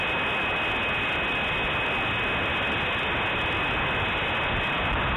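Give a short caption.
64 mm electric ducted fan of an RC T-45 Hawk jet running in flight: a loud steady rush of air with a high, even whine, heard through a keychain camera strapped to the wing.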